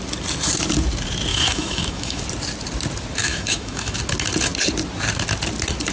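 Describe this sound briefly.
A small knife blade scraping and shaving the surface of a bar of dry soap, in quick, irregular scraping strokes.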